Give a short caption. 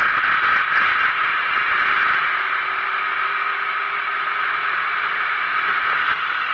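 Onboard sound of a Sodi RT8 390cc kart at racing speed: a loud, steady rush of engine and wind noise.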